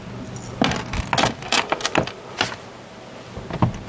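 A metal Vostok pocket watch and its chain clicking and rattling against a hard surface as they are handled and set down: a quick run of sharp clicks starting about half a second in, and one more near the end.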